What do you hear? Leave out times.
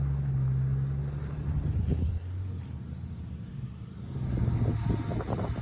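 Off-road vehicle's engine working at low revs, its pitch rising and falling as it crawls along.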